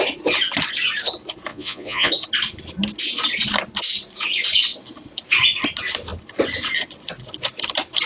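Irregular light clicks and scrapes of a small hand tool working against the plastic of a laptop's hinge and screen-bezel area, as a cable is tucked into place.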